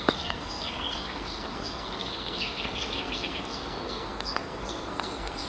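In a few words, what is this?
birds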